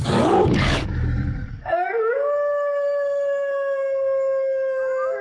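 A werewolf's rough growling roar for about two seconds, then one long wolf-like howl that rises, holds steady and sags slightly. A second howl starts rising just before the end.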